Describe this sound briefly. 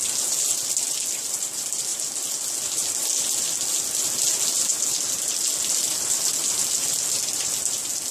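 Steady hiss of rain falling.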